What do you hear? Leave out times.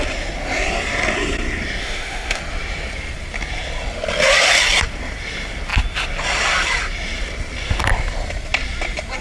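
Skateboard wheels rolling and carving around a concrete bowl.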